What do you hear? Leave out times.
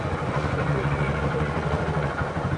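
Hero Glamour's single-cylinder four-stroke engine running steadily in third gear at about 20 km/h, the bike on its stand with the rear wheel turning free.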